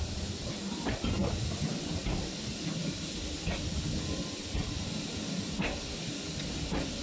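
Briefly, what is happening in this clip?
Heritage railway passenger coaches rolling slowly past close by.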